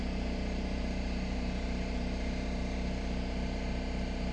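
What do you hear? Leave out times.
A motor-driven machine running with a steady hum and a fine low pulsing.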